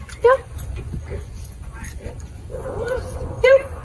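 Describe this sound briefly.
Seven-month-old Great Dane puppy whimpering in short pitched calls while being walked on a leash.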